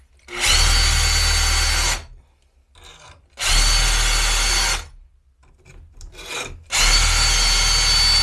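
Cordless drill spinning a 5.2 mm round chainsaw file against a saw-chain tooth in three short runs of about a second and a half each: a steady motor whine over a grinding rasp. The fresh file is biting into the tooth and sharpening it.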